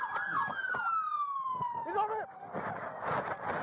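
Police car siren wailing: its pitch holds high, then falls steadily over about two seconds, with voices calling over it.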